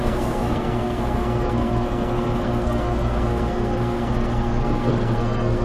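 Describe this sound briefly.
Desktop computer running just after power-on: a steady whir and hum of its cooling fans and spinning hard drive, while it has not yet reached the POST screen.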